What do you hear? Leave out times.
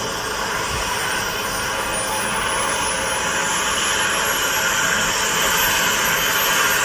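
Air ambulance helicopter running on the helipad with its rotor turning: a steady turbine whine and rotor noise, the whine slowly rising in pitch as the engine spools up for take-off.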